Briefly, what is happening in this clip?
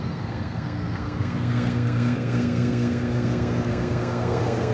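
City street traffic: a steady rumble of vehicle engines.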